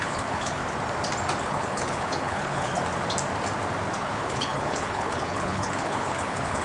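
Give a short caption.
Steady rain falling, a constant hiss with many small, sharp drop ticks scattered through it.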